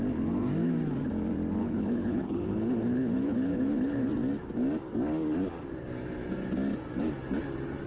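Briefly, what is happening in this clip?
Dirt bike engine revving up and down over and over while being ridden.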